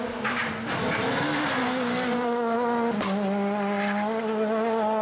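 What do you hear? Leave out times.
Rally cars, among them an Opel Adam R2 and a Peugeot 208 R2, passing one after another at full throttle, their engines revving high and dropping in pitch at each gear change and lift-off, with tyres squealing through the bend. Each car's note rises and falls as it comes through, and there are brief breaks between passes.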